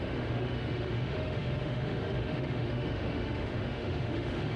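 Double-stack container freight train rolling past, its cars giving a steady, unbroken rumble of wheels on rail.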